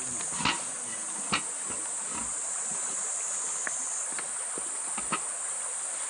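Steady, high-pitched drone of insects, with a few sharp knocks scattered through it, the loudest about half a second in.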